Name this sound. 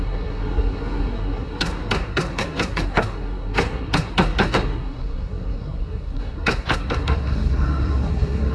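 concrete mixer truck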